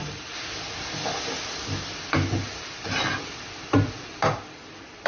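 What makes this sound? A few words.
frying pan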